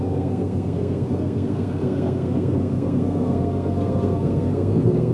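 Racing car engines running, a steady low rumbling drone.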